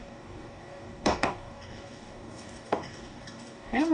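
Two quick sharp clicks about a second in, then one more near the end, as a small plastic paint bottle is handled on a tabletop, over a faint steady hum.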